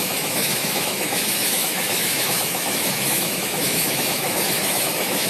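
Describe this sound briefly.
Double-stack container freight wagons rolling past at close range, a loud steady rumble of wheels on rails.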